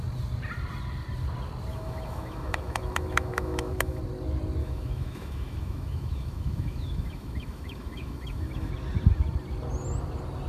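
Outdoor ambience with birds chirping, short rising chirps near the end, over a steady low rumble. A quick run of sharp clicks comes about two and a half to three and a half seconds in.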